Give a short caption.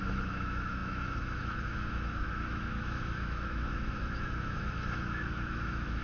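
Off-road vehicle's engine running steadily at low speed on a rough trail, a low rumble with a steady high whine over it.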